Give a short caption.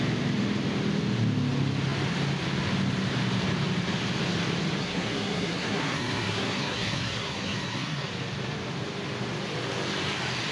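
Motorbike and car traffic passing on a rain-soaked road: a steady hiss of rain and wet tyres.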